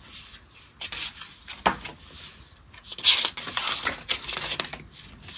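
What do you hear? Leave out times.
Paper rustling in several short scrapes as a folded paper insert is opened out and the pages of a photo book are turned.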